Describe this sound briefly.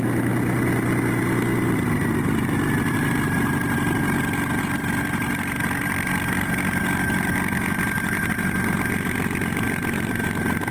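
Messerschmitt Bf 109E's Daimler-Benz inverted V12 running at taxi power.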